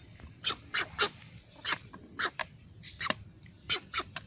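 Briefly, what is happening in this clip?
A young egret giving many short, harsh calls in quick, irregular succession as it feeds.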